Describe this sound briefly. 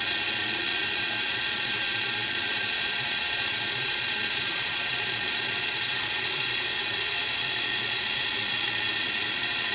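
CNC milling machine cutting a slot along a VSR-10 airsoft cylinder with a small end mill: steady machining sound, several high tones held level over constant cutting noise.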